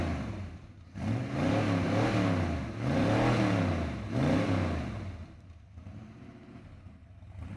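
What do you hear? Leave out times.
Classic Ford Mustang's engine revved in about six blips, each rising and falling in pitch.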